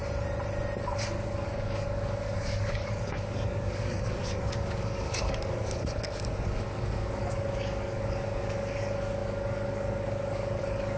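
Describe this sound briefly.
A steady mechanical hum with a held mid-pitched tone and a low rumble.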